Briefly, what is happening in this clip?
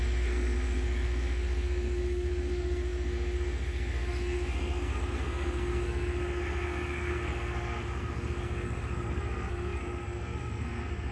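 Loram rail grinder working the rail as it passes: a heavy, steady engine rumble with the grinding of its stones against the rail.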